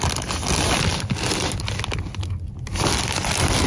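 Clear zip-top plastic bag crinkling as a hand handles it inside a fabric bag, in two stretches with a short break a little past halfway.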